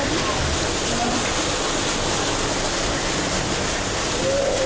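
Restaurant dining-room ambience: a steady rushing background noise with faint, indistinct voices now and then.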